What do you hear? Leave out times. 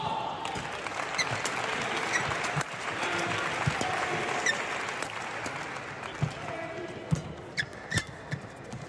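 Badminton rally.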